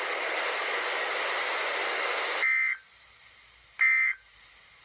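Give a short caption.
Weather radio receiver playing steady hiss over an open channel where the live warning audio failed to transmit.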